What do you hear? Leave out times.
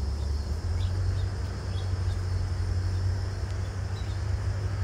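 Outdoor ambience: a steady high drone and a low rumble, with faint scattered clicks.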